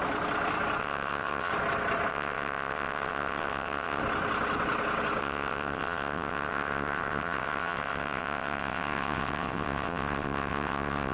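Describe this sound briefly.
Iveco Eurocargo 135E23 truck's six-cylinder diesel engine idling steadily.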